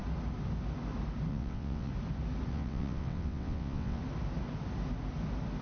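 Continuous low rumble of distant thunder from a supercell thunderstorm, going on without a break and with no distinct clap.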